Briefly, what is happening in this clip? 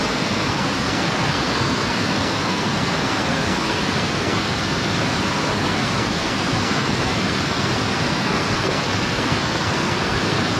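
Shallow rocky river rushing steadily over stones.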